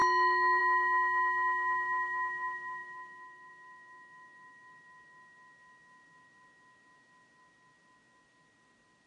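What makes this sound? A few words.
singing bowl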